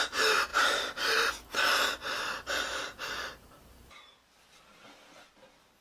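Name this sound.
breathing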